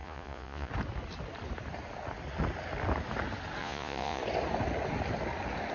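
Wind buffeting the microphone: a low, gusty rumble. A steadier hum swells in about two-thirds of the way through.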